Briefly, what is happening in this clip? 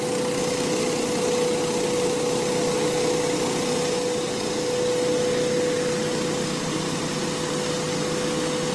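Hurricane 314 stand-on leaf blower running steadily while blowing leaves: an even engine drone with a constant whine over the rush of air from its fan.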